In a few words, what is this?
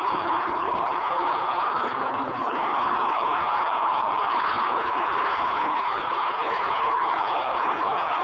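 recording noise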